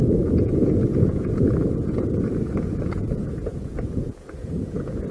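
Wind buffeting the microphone of a camera on a moving mountain bike, mixed with the rumble of the tyres on the path and scattered small clicks from gravel. The rumble eases a little past halfway as the bike rolls along the gravel track.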